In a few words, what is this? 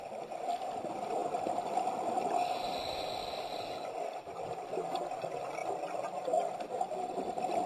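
scuba bubbles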